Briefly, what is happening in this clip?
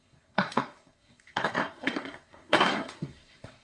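Small plastic toys and play-dough cutters clattering and knocking on a wooden table: a run of sharp knocks.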